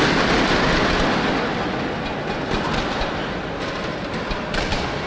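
Arena crowd noise dying away after a point, then a badminton rally with a few sharp pops of rackets striking the shuttlecock in the second half.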